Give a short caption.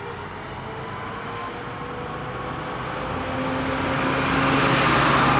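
Road traffic going by.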